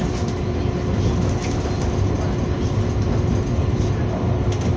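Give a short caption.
Running noise of a moving Serbian Railways passenger train heard from inside the carriage: a steady low rumble with a constant hum, broken by a few sharp clicks from the wheels over the rails.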